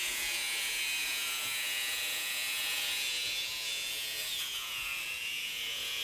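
Handheld angle grinder cutting through metal, a steady high grinding screech. The motor's pitch sags and recovers as the disc bites, about three and a half seconds in and again near the end.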